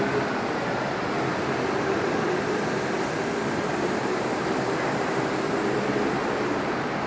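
Monorail train of the M fleet (Bombardier Innovia Monorail 300) running past the station platform: a steady rush of its rubber tyres on the guideway, with a faint hum.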